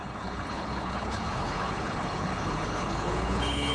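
Kalmar reach stacker running steadily while its spreader handles a shipping container, a low engine rumble with a faint rising whine. A brief steady whine comes in near the end.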